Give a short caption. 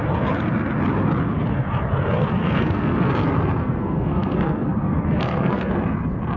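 Military jet aircraft flying past.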